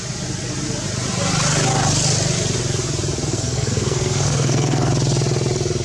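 A motor engine running steadily, swelling louder about one and a half seconds in and again around four and a half seconds.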